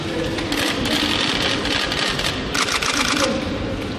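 Camera shutters clicking in rapid bursts, about a second in and again near three seconds, over a steady murmur of people in a hall.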